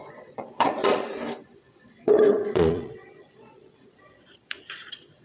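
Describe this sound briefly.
Stainless steel kitchen vessels clanking and knocking against each other and the stove.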